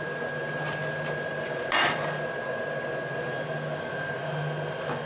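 A single sharp knock on an aluminium baking pan about one and a half seconds in, with a brief ring, while batter is spread in it with a silicone spatula; a few faint light taps besides. A steady hum with a thin whine underlies it.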